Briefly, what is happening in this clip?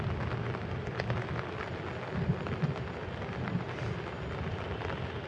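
Steady rain during a thunderstorm over a continuous low rumble.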